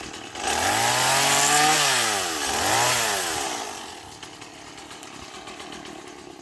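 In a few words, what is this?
chainsaw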